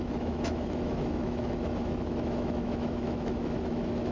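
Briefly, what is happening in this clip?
Mazda RX-8's rotary engine and tyre noise heard from inside the cabin at a steady expressway cruise: an even hum with a constant drone and a few faint ticks.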